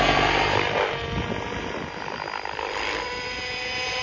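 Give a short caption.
Protos 770X Evo electric RC helicopter in flight: the rotors and motor whine, and their pitch slides up and down as it manoeuvres.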